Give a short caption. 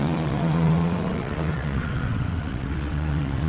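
Road traffic noise: a motor vehicle's engine running close by, a steady low hum.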